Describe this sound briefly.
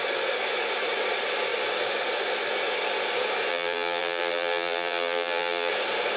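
Handheld hairdryer running on nail foil adhesive to dry it.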